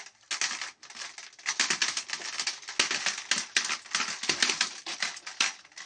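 Metal walking frame clattering and knocking on a hard floor as someone shuffles along with it: quick, irregular clicks and scrapes, several a second.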